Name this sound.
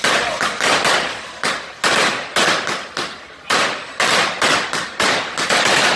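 firecrackers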